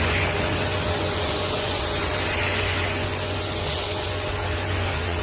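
Karcher K5 Compact pressure washer running with its Dirt Blaster rotating-nozzle lance, blasting a jet of water onto a concrete paving slab. It makes a steady hiss of spray over a low, even hum.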